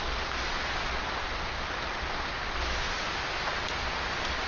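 Steady hiss of light rain falling, with two sharp ticks near the end.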